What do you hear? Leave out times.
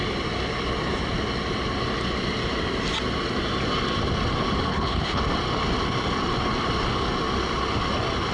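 Heavy construction machinery diesel engines running steadily.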